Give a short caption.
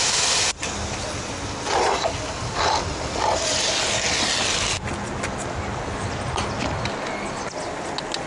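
Metal utensils clinking and scraping on metal plates and a tray, in many short separate clicks, as food is served and cut with a knife.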